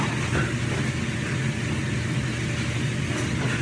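A steady low mechanical hum with no change in pitch or level.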